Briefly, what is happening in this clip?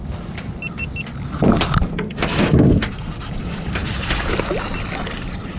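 Water splashing and sloshing against a small metal jon boat while a hooked bass is brought in.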